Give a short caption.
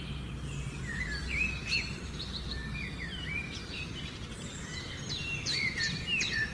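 Birds chirping and singing in overlapping calls and quick trills, coming in bursts, over a steady low hum.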